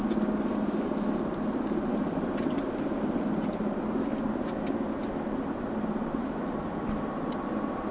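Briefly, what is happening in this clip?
Jet aircraft engines running steadily: a broad, even rumble with a faint steady whine over it.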